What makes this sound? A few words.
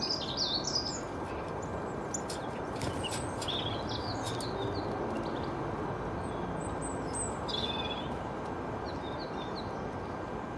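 songbird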